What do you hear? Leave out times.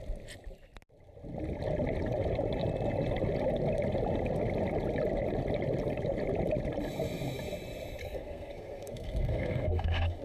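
Underwater sound of a scuba diver breathing through a regulator.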